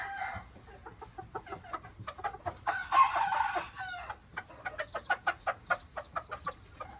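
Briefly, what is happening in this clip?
Ko Shamo bantam chickens clucking.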